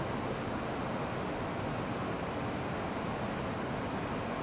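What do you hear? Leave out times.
Steady rushing noise on the flight deck of an Airbus A321 in flight, the airflow and air-conditioning hiss of the cockpit.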